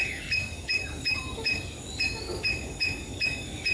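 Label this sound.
animal calls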